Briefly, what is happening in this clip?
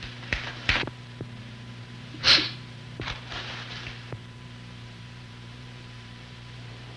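A man working up to a sneeze.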